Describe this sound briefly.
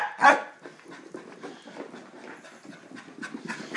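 A corgi panting hard from the exertion of a zoomies run, with many small clicks and scuffs throughout.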